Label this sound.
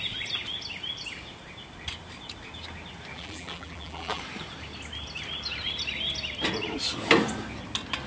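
bird, hand tools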